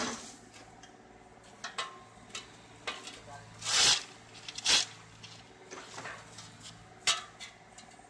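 Steel shovels clinking and scraping against the pavement and soil, several short strikes with the longest and loudest scrape about three and a half seconds in, over the steady hum of an idling engine.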